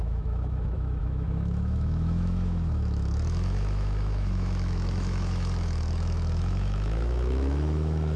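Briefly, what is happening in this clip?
Sporting trials car engine running under load, its revs rising and falling several times.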